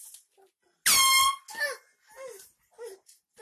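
One short, very loud air horn blast lasting about half a second, about half a second in. A few short vocal sounds follow.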